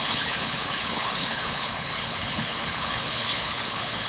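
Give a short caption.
SK-5 Niva combine harvester running under load while harvesting, its engine, threshing machinery and straw chopper making a steady mechanical din with a thin high whine on top. It grows steadily fainter as the combine moves away.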